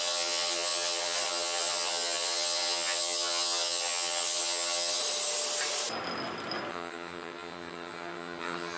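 Steady, hissy machine noise with a steady whine cuts off abruptly about five and a half seconds in. A vertical milling machine takes over, its cutter milling a steel bar, with a sharp click near the end.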